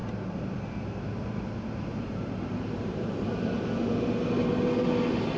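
Diesel freight locomotives running with a steady low drone that grows a little louder in the second half.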